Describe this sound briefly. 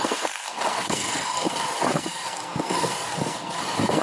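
Wood lathe spinning a glued-up blank of bamboo chopsticks and epoxy resin while a hand-held turning tool cuts into it.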